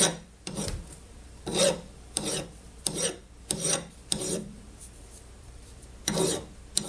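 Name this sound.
metal file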